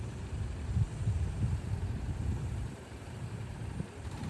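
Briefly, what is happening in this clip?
Small motorcycle engines running at low speed as training bikes ride past, under a steady low rumble.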